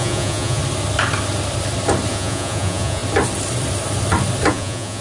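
Ground beef and onions sizzling in a nonstick frying pan while a wooden spatula breaks up the meat, knocking against the pan about six times.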